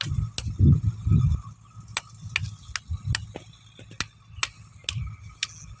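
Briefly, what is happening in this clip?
About a dozen sharp clicks at irregular intervals, with a few dull low thumps in between: hands working a wooden stick and bait, close to the microphone.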